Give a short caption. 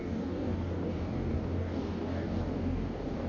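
A steady low mechanical hum, as of a running engine, with indistinct voices of people over it.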